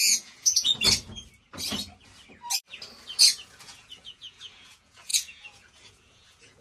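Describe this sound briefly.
Lovebirds in an aviary giving short, shrill chirps in quick clusters throughout.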